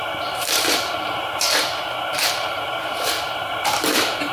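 A person chewing a crusty bánh mì with roast pork: about five crisp crunches, roughly a second apart.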